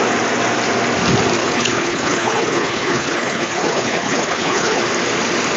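Filtered water pouring from a PVC return pipe into a koi pond, a steady splashing rush.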